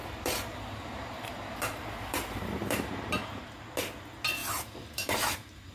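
Slotted steel spatula clinking and scraping against a stainless steel pot while stirring fried bread pieces in simmering sugar syrup, about a dozen irregular clinks.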